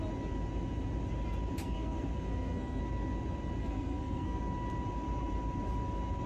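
Steady cabin noise of an Airbus A320neo in the climb after takeoff: jet engine and airflow noise with a strong low rumble and a steady whine throughout.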